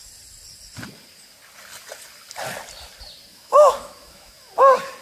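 A dog barking twice, short loud barks about a second apart, starting about three and a half seconds in.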